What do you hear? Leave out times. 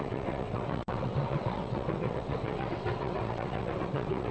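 LMS Stanier Black Five 4-6-0 steam locomotive No. 44871 working a passenger train, its two-cylinder exhaust beating rapidly and evenly.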